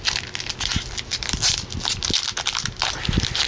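Foil wrapper of a Topps trading card pack crinkling and tearing as it is ripped open by hand, a dense run of irregular crackles.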